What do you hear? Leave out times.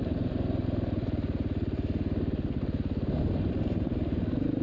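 Enduro dirt bike engine heard close from the bike-mounted camera, being ridden along a rocky trail.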